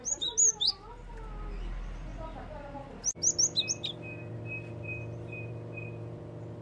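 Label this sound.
tit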